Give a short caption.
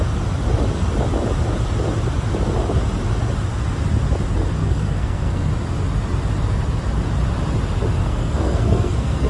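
Wind buffeting the microphone on the open deck of a ferry under way: a steady low rushing rumble that flutters with the gusts, with no alarm or other tone standing out.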